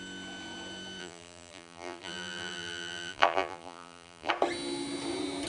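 Stepper motors of a Malyan (Monoprice Select Mini) 3D printer driving the print head and bed: a steady pitched whine in three runs of about a second each, with two sharp clicks between the second and third.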